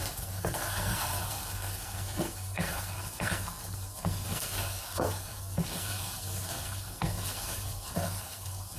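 Wooden spatula stirring sticky glutinous rice in a syrupy coconut-milk and sugar mixture in a nonstick frying pan, with a light sizzle and irregular scrapes and taps of the spatula on the pan, the sharpest about halfway through. A low steady hum sits underneath.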